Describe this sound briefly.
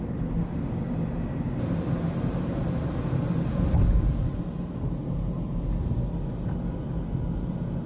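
Cordless drill running in four or five short bursts, its motor whine rising in pitch as each burst spins up. A steady low hum fills the rest of the time, with a single knock later on.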